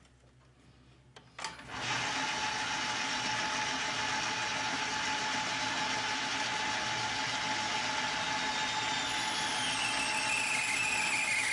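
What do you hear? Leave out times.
Small metal lathe turning a brass crown-wheel blank while a cutting tool cuts into its face.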